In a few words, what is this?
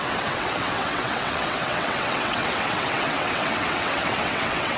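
creek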